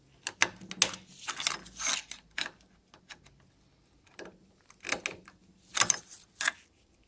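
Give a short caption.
Irregular metallic clicks and clattering from a disassembled NuVinci CVT bicycle hub and hand tools being worked on a workbench, in short clusters with brief pauses.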